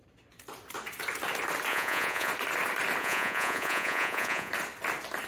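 Small seated audience applauding. The clapping starts about half a second in, holds steady, and dies away near the end.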